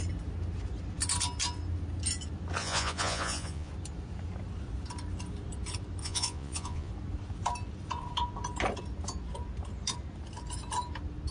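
Metal brake-pad hardware clips being pried out of and snapped into a rear brake caliper bracket: scattered light metallic clicks and clinks, with a short scrape about two and a half seconds in, over a low steady hum.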